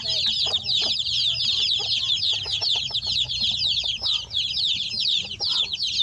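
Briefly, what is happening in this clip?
A continuous chorus of high, rapid peeping from many chicks, with scattered faint knocks and rustles beneath it.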